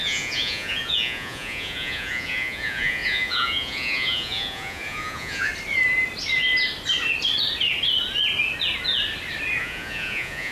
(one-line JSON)
{"title": "Canada Das Chicharas, Portugal - Canada das Chicharas", "date": "2022-08-05 15:10:00", "latitude": "39.03", "longitude": "-28.00", "altitude": "96", "timezone": "Atlantic/Azores"}